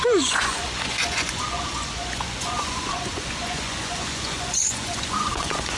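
A cat gives a short, falling mew about a quarter-second in, and there is a brief high squeak later on. Under both, faint high chirps repeat about twice a second.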